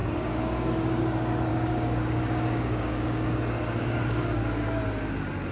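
JCB 3CX backhoe loader's diesel engine running steadily, its pitch easing down a little about five seconds in.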